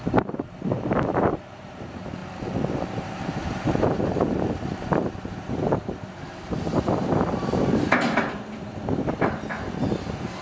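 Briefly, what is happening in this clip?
John Deere 6190R tractor's six-cylinder diesel engine running steadily while the front loader lifts and curls the bucket under hydraulic power, with repeated irregular thumps over it.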